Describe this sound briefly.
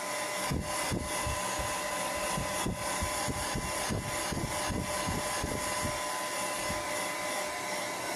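Handheld hair dryer blowing steadily on a wet dog's coat.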